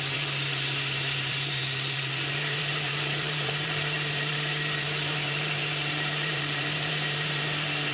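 Electric angle grinder running steadily with a sanding disc while a small piece of wood is held against it, under a constant hum. It stops right at the end.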